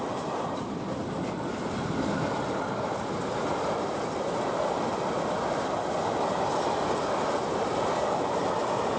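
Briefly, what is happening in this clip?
Freight train of open hopper wagons rolling past close by: a steady rumble with wheels clattering over rail joints.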